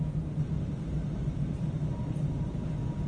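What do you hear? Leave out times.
Steady low droning hum of a large store's building machinery.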